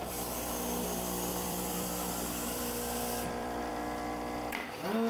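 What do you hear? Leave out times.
Bean-to-cup coffee vending machine brewing a mochaccino.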